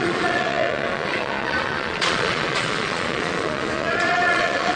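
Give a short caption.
Ice hockey rink sound.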